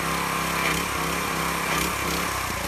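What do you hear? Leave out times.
Kodiak pressure washer's 7 HP gas engine running.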